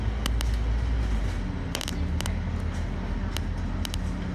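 Scania DC9 five-cylinder diesel engine of a Scania K310UD bus running steadily while the bus is under way, heard from inside the bus. Sharp clicks and rattles come through it, several times and some in quick pairs.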